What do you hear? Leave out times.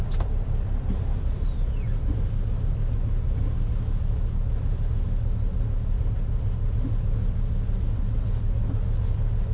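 The trawler's engine running steadily at low speed, a continuous low rumble with a fine even pulse, as the boat manoeuvres slowly into its slip.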